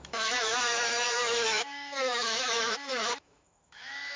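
Dremel-style rotary tool fitted with a cutoff wheel, its motor running at high speed as a high-pitched whine. The pitch wavers and sags a couple of times. About three and a half seconds in, the tool cuts out for half a second and then spins back up to a steady whine.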